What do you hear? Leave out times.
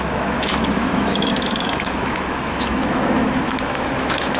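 Fast river water rushing steadily.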